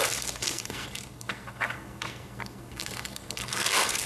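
Adhesive shipping tape being peeled off the plastic housing of a breast pump, scratchy ripping at the start and again about three seconds in, with small crackles in between.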